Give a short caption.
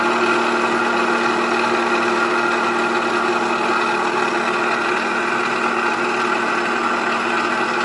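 A grinding wheel grinds down the hardfaced weld flight of an oil expeller worm under a coolant jet. It gives a loud, steady whine and hiss that does not change.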